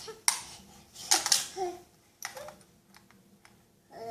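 A toddler babbling in a few short, separate bursts of wordless sounds.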